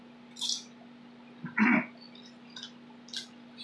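Crunching and chewing a Doritos tortilla chip: a few short crisp crunches and mouth noises, the loudest about two seconds in, over a faint steady hum.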